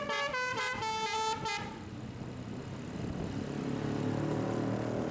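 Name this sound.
vehicle horn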